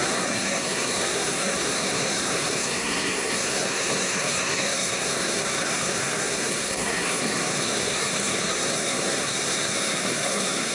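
Handheld gas torch lit with a click and then burning with a steady hiss as its flame is held on an aluminum can to heat it for brazing.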